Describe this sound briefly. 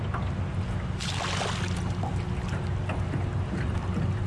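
Striped bass splashing at the surface beside a boat while held in fish grips.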